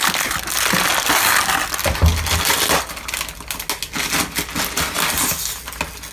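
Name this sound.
plastic bag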